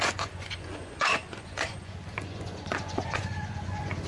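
Homemade butane-powered combustion shotgun firing once: a single sharp pop about a second in. Several lighter clicks and knocks come before and after it.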